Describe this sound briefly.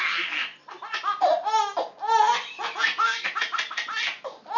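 Six-month-old baby laughing hysterically in quick repeated bursts of belly laughter.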